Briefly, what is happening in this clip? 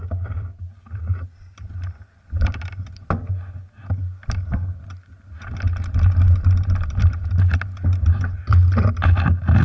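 Mountain bike descending a loose gravel track, heard from a handlebar-mounted camera: a steady rush of wind on the microphone with the low rumble of tyres on gravel.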